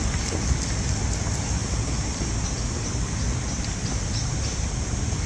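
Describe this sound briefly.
Outdoor ambience under the trees of a park: a steady low rumble beneath a steady high-pitched hiss.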